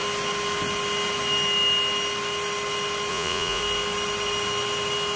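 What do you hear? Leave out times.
Bee vacuum running steadily with a constant whine while its hose sucks honey bees off the comb in a ceiling cavity.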